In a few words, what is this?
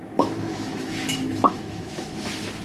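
frying food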